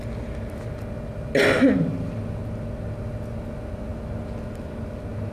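A person clears their throat with two quick coughs about a second in, over a steady low hum.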